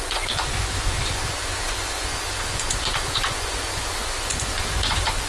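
A few scattered light clicks of computer keys and mouse buttons, over a steady low hum.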